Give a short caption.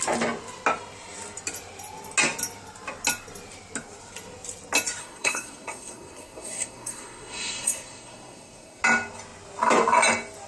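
Spatula knocking and scraping against a bowl and a curry pan while pieces of marinated mackerel are pushed into the thick gravy.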